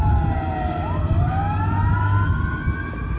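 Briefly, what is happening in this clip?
Fire engine sirens wailing as it pulls away, two or more sirens sweeping up and down over each other, with the diesel engine running underneath.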